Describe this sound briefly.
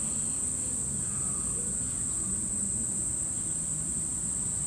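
Insect chorus: a steady, high-pitched drone that holds without a break.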